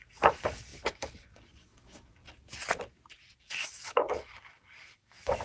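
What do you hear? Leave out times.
Thick paper pages of a coloring book being turned and pressed flat by hand.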